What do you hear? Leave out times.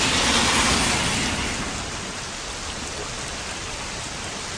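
Steady rain falling.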